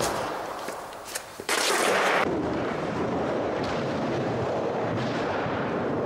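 Skateboard on concrete: a sudden loud burst of board and wheel noise about two seconds in, then the steady noise of the wheels rolling over the concrete bowl.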